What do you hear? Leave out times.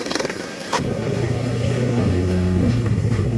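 Steady whir and rush of a forced-air blower feeding a bucket foundry furnace, with sharp metallic clanks of tongs and lid.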